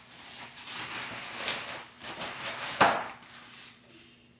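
Thin white packing sheet being pulled off a flat-pack TV stand panel in its cardboard box: rustling and crinkling, with one sharp louder sound about three seconds in.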